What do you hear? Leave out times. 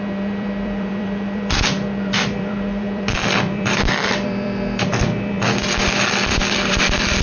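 Arc welder tack-welding steel brackets to a steel plate: several short crackling strikes.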